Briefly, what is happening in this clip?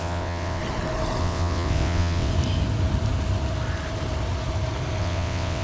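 Pond paddlewheel aerator running: a steady motor hum over churning water that holds throughout.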